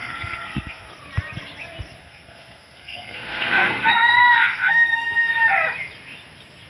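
A rooster crowing once, a loud held call of about two and a half seconds with a brief break in the middle, starting about three seconds in. A few sharp knocks follow near the end.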